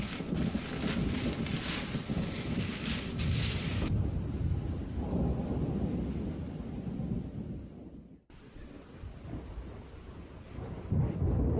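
Thunderstorm: steady rain with low rumbles of thunder. The rain's bright hiss cuts out suddenly a little under four seconds in, the sound dips almost away shortly after the middle, and a louder thunder rumble swells up near the end.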